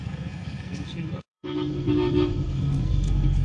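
Road traffic heard from inside a moving car: a steady low rumble of engine and road, then, from about halfway, a vehicle horn sounding in short repeated beeps.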